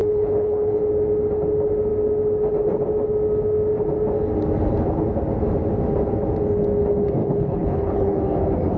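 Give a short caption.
Onboard running noise of a Sotetsu 9000 series electric train, with Hitachi IGBT traction control and right-angle cardan drive: a steady rumble of wheels on rail under a held whining tone, at fairly constant speed.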